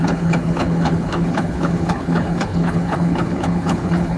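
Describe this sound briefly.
Vintage car engine idling steadily, with a strong low hum and a fast, even mechanical clatter.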